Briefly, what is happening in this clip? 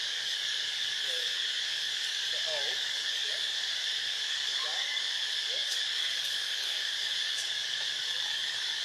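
Steady, high-pitched insect chorus holding several pitches at once.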